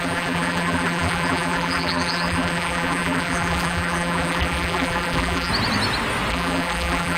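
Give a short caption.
Outdoor ambience.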